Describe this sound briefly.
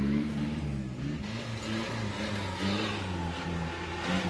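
Modified off-road jeep's engine revving hard over and over as it works up a rutted dirt climb.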